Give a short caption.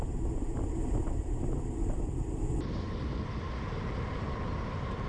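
Wind rushing over the microphone of a bicycle-mounted camera on a road-bike descent, a loud steady low rumble mixed with tyre noise on the asphalt.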